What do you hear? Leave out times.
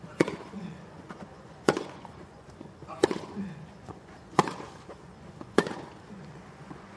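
Tennis rally.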